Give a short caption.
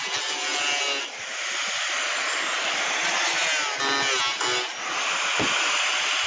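Electric angle grinder cutting and trimming thermoformed acrylic sheet, its whine wavering up and down in pitch as the disc bites into the plastic, with a few brief dips where it eases off.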